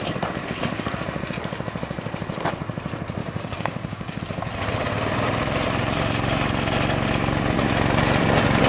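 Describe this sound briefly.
Yerf-Dog go-kart's small engine running as it drives around.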